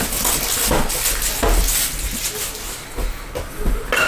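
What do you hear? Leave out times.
A football card box being opened and a foil-wrapped card pack unwrapped by hand: a string of irregular rustles, crinkles, tears and light taps of cardboard and wrapper.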